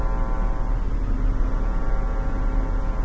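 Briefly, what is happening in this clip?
Steady low hum with a buzzing stack of higher overtones.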